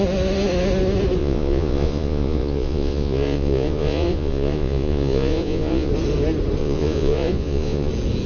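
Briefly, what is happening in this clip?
Motocross bike engine heard from on board, revving up through the gears and dropping back at each shift, over and over as it accelerates and slows along a dirt track.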